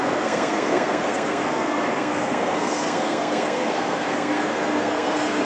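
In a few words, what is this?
ambience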